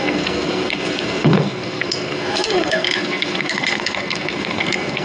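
A spoon clinking and scraping quickly against a bowl while tomato sauce and mayonnaise are stirred into seafood sauce. The clinks come thick and fast from about one and a half seconds in, over a steady sizzle of frying oil, with one louder knock just before.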